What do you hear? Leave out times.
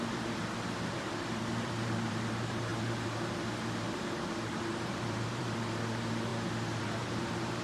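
R160A subway train standing at the platform, its air-conditioning and auxiliary equipment giving a steady low hum over a steady hiss.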